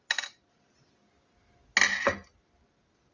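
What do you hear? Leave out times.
Small plastic toy train wagon parts clicking and tapping against each other and the table as the wagon is taken apart by hand: irregular sharp clicks, with a few louder knocks.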